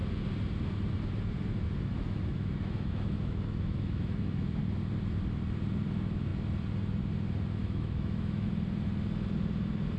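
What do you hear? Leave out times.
Motorcycle engine running at a steady, even speed throughout, heard while riding.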